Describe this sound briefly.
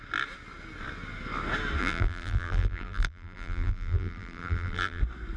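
A line of motocross dirt bike engines running at the starting gate, their revs rising and falling as riders blip the throttles, with scattered sharp clacks.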